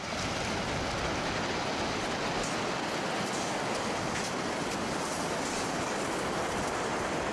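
Steady rushing noise of surf on a sandy beach, fading in quickly at the start, with a few faint clicks.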